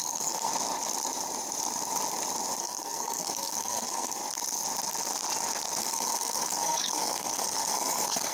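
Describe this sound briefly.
Wind and road noise from a bicycle ride, played back fast along with the fast-motion footage.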